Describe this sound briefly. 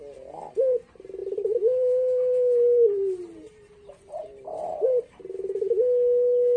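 Puter pelung (a long-cooing strain of domestic ringed turtle dove) cooing repeatedly. Each coo opens with a short rough rolling note.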